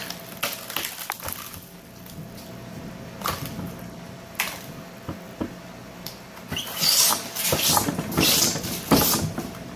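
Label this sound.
slime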